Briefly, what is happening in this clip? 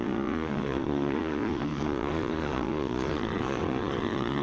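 A Yamaha YZ motocross bike's engine, heard close from on board, revving up and down over and over as it is ridden hard around a dirt track, loud throughout.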